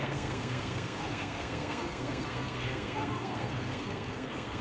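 Rohu fish pieces frying in spiced oil in an iron karahi: a steady, even sizzle with a low hum underneath.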